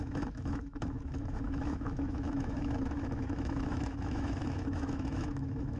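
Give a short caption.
Drivetrain and wheels of a 1/14 RC semi-truck hauling a loaded lowboy trailer over concrete, heard from a camera riding on the trailer: a steady hum over a rolling rumble.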